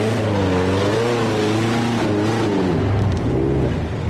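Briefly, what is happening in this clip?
Rail buggy's supercharged Ecotec four-cylinder engine revving hard under load on a rocky hill climb, its pitch swinging up and down in quick repeated surges.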